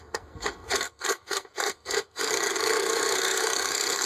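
Cordless power driver backing out a screw on a generator's spark arrester: several short trigger blips, then the motor runs steadily from about halfway through.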